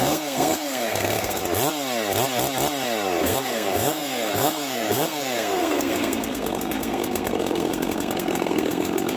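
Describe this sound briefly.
Farmertec Holzfforma G660 two-stroke chainsaw running in 6°F cold on factory carburettor settings.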